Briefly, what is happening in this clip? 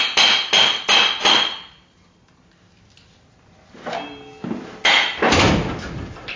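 Big hammer pounding on metal.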